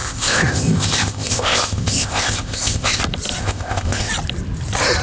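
Rustling and rubbing handling noise, with scattered short clicks, as a landing net is worked in the water to scoop up a hooked black sea bream.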